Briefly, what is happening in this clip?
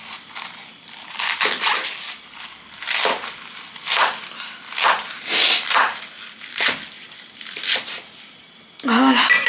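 Kitchen knife cutting vegetables on a cutting board: irregular sharp knocks of the blade against the board.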